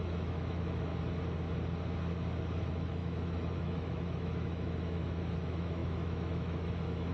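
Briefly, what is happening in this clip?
Cabin noise of a Bombardier Q400 turboprop heard from a seat beside the engine on approach.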